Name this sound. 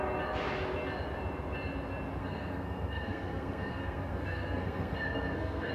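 train horn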